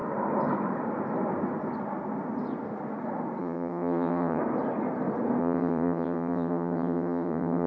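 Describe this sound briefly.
Jet noise from a formation of Aermacchi MB-339 jet trainers flying aerobatics overhead.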